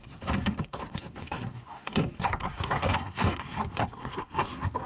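Plastic gauge-cluster bezel of a Pontiac Grand Am being wiggled and worked loose from the dashboard: a continuous, irregular run of plastic scraping, rubbing and clicks.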